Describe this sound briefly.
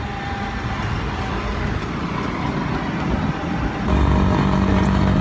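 Motorized tricycle running while carrying a passenger, with road and wind rumble.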